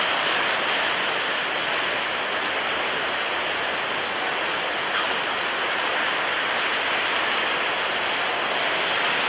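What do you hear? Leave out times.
Steady, dense rush of rough sea water, with no separate wave crashes standing out.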